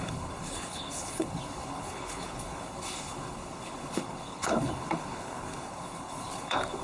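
A few sharp clicks and knocks as a motorcycle alternator is handled and worked into its housing on the engine, three of them close together in the second half, the loudest near the end.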